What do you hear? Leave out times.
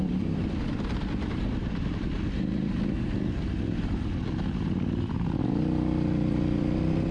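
KTM 790 Adventure R's parallel-twin engine on the move, through an Arrow titanium slip-on exhaust and de-cat mid-pipe.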